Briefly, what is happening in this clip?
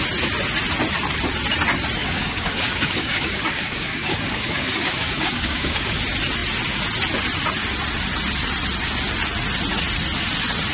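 Running automatic valve packaging line: a steady machine hiss with a few light clicks from its mechanisms.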